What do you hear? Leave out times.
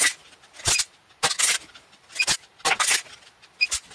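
Feinwerkbau 65 spring-piston match air pistol being handled, cocked and fired over a chronograph: a quick, irregular series of sharp clicks and short rasping strokes, about a dozen in all.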